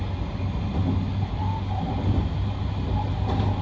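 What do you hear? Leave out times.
Marine Liner electric train running at speed, heard from inside the carriage: a steady rumble of wheels on rail, with a faint whine slowly rising in pitch.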